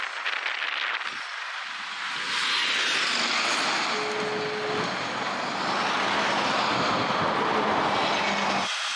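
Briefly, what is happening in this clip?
Passing road traffic at speed: vehicles swell past and fade away.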